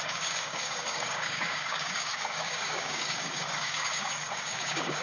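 Water sloshing against the hull of a small fishing boat at sea, a steady wash of noise with a faint steady high-pitched whine over it.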